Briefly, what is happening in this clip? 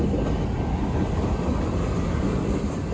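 Freight train's tank cars and covered hopper cars rolling past: a steady, loud noise of steel wheels running on the rails.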